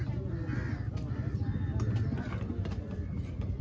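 A large knife cuts through fish steaks on a wooden chopping block, with a few sharp knocks of the blade on the wood. Crows caw over a busy, rumbling background of voices.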